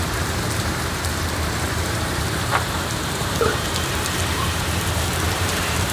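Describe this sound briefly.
Steady rain falling on a flooded paved road and standing puddles.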